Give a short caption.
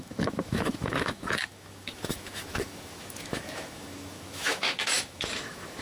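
Handling noise from the camera being gripped and moved by hand.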